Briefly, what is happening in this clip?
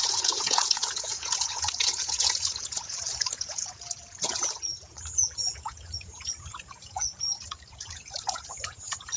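Underwater water sound: a steady hissing rush full of fine crackling.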